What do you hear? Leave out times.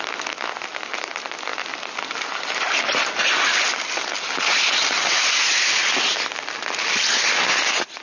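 Footsteps crunching and rustling through dry leaf litter on a dirt hiking trail: a dense crackle of small clicks.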